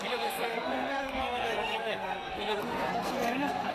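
A large crowd of cricket spectators chattering, with many voices overlapping in a steady din.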